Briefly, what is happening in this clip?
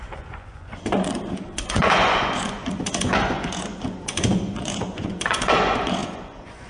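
A string of irregular metal clanks, knocks and rattles as a truck's rear leaf-spring pack is worked loose and handled on a chain hoist, with a few louder bangs.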